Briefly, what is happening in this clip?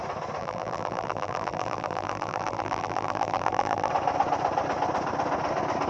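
A small engine running steadily, a fast even pulsing over a hiss that slowly grows louder.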